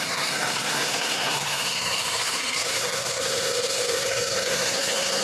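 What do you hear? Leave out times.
A drill spinning an octagonal walnut rod through a dowel-making jig, with a clamped chisel shaving it round.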